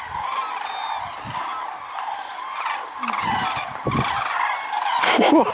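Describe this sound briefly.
A huge flock of migrating birds calling all at once as it takes flight: a dense, continuous chorus of many overlapping calls.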